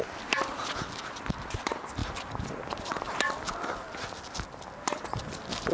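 Tennis rally on an outdoor hard court: sharp pops of racket strikes and ball bounces at irregular intervals, with running footsteps and short squeaks of tennis shoes on the court.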